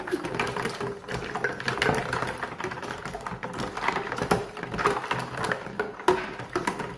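Plastic feeding-bottle parts knocking and clattering against each other and a plastic basin as hands work them in soapy water: a rapid, irregular run of small clicks and knocks that dies away just before the end.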